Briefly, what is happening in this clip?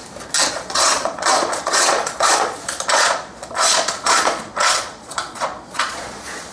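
Hand socket ratchet clicking in quick runs as the oil sump's nuts and bolts are tightened.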